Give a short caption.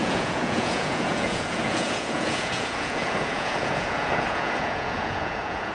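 Freight train passing.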